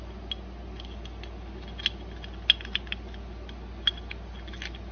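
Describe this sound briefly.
Small engine parts clicking and clinking as they are handled: a new piston, connecting rod and wrist pin for a Briggs and Stratton 5 hp flathead being fitted together by hand.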